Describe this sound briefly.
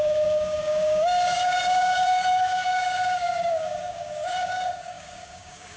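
Steam locomotive whistle, the Bodensee-Toggenburg Eb 3/5 9, blowing one long call.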